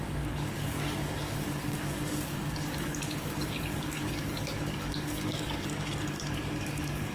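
Liquid trickling and dripping into a basin as grated cassava pulp is squeezed out by hand, over a steady low hum.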